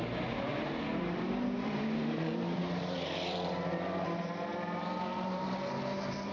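Several race cars' engines running hard on an oval track, their pitches overlapping and sliding up and down as the cars accelerate, shift and pass. About halfway through, a brief rushing hiss comes as one car goes by close.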